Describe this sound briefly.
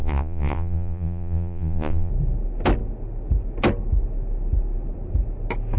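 Steady low rumble of a car being driven, heard from inside the cabin.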